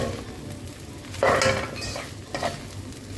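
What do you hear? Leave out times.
Spatula stirring and tossing fried rice in a non-stick wok, knocking and scraping against the pan several times over a sizzle of frying food.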